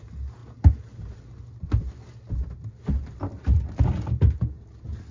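Footsteps thumping unevenly on a boat cabin's floor, a man walking while carrying a plastic garbage bag, with the bag rustling in the middle of the run of steps.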